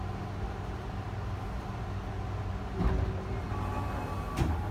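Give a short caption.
Sliding passenger doors of a Tobu 50050 series commuter train closing, over the steady hum of the standing train.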